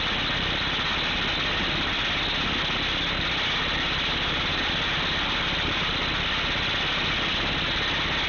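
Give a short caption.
Air hammer on a truck-mounted drill rig boring an 18-inch hole through solid rock: a loud, continuous hammering din with no pauses, mixed with engine noise.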